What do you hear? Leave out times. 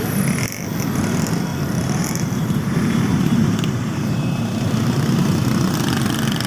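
Many motorcycle engines running together in a slow street convoy, a dense steady rumble, with people's voices mixed in.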